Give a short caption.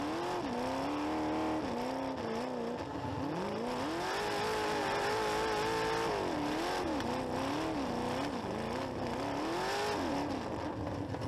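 Demolition-derby truck's V8-style engine heard through short open vertical exhaust stacks right beside the microphone. It is loud and revs up and down over and over as the truck accelerates, backs up and turns.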